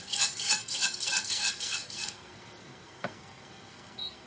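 A lidded pot of unpopped popcorn kernels being shaken back and forth on a stovetop hob, the kernels and lid rattling about four times a second. The shaking stops a little over two seconds in, and a single knock follows about a second later.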